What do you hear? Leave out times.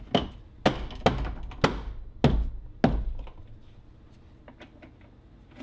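Plastic cup-holder tray of a golf cart dash being set down and pressed into place.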